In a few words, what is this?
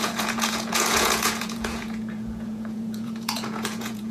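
chip bag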